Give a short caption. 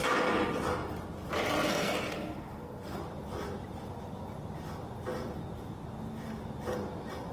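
Steel torsion bar knocking and scraping as it is slid and turned in the chassis tube's reamed nylon bushes.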